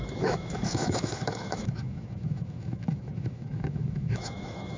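Craft knife cutting through cardboard along a steel ruler: faint scratchy strokes and small clicks, mostly in the first two seconds, fading to near silence for a couple of seconds before a few more faint scrapes.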